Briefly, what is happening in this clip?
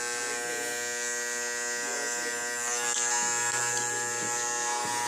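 Andis Master magnetic-motor hair clippers running with a steady electric buzz.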